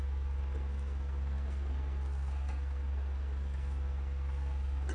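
A loud steady low hum, with a couple of short clicks near the end.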